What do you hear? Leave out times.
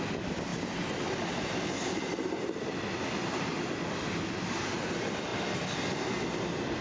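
Double-stack intermodal freight train's well cars rolling past close by: a steady, loud rumble of steel wheels on rail that holds even throughout.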